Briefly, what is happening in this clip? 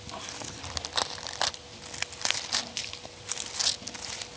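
A paper Bible's pages being turned and leafed through by hand: a run of faint, short rustles and flicks of thin paper.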